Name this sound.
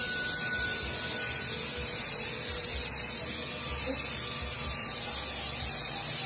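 spray can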